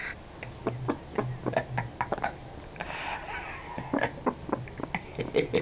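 Scarlet macaw close to the microphone making two runs of quick, sharp beak and tongue clicks, with a short low grumbling note between the first clicks.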